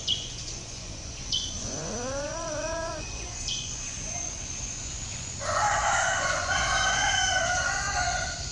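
A rooster crowing for about three seconds, starting about five and a half seconds in. Earlier, a shorter call rises and then falls in pitch.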